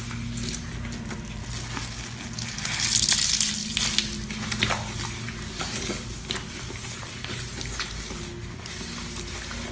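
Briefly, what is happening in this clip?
Rubber-gloved hands scrubbing a sink basin through thick wet Comet cleanser paste: a run of wet squishing and scratchy swishes.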